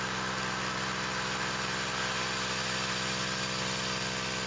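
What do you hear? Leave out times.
Tormach 440 CNC mill spindle turning a 2.5-inch Superfly fly cutter at 2,500 RPM, facing an aluminum block 0.05 inch deep at 15 inches per minute. It makes a steady machine hum under a hiss of mist coolant.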